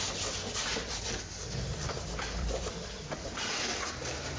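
A gloved hand wiping down the plastic frame of a SNOO smart bassinet while sanitizing it: faint, irregular rubbing and scuffing strokes, with a louder cluster of strokes a little past halfway.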